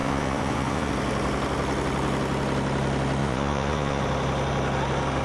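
Truck engine idling steadily: a loud, even rumble with a constant low hum.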